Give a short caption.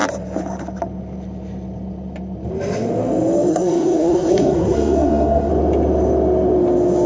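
Cat 311 excavator running, heard from inside the cab, with clicks and scrapes over a steady low tone.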